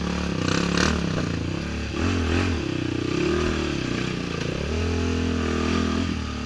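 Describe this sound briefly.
ATV engine revving up and down in repeated surges as the quad is worked over rocks.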